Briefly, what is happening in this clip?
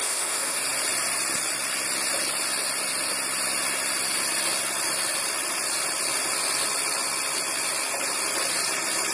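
Corded hammer drill boring into a masonry wall, running continuously.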